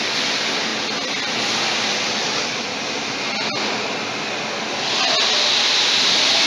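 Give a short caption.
Three-phase industrial vacuum cleaner running steadily, its motor humming as the floor nozzle sucks up water from the floor.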